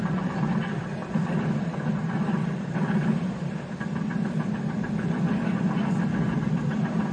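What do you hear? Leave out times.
Steady engine running sound from a sound-fitted OO9 narrow-gauge model locomotive, an even low chugging with no change in pace.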